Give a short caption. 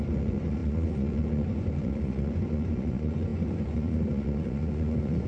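A 2007 MCI D4500CL transit coach's Caterpillar C13 ACERT diesel engine running, heard from inside the bus as a steady drone.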